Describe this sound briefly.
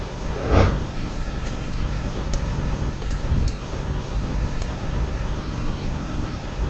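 Computer mouse clicks.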